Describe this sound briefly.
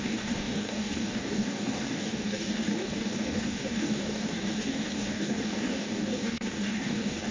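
Steady, even rushing noise with a constant low hum underneath.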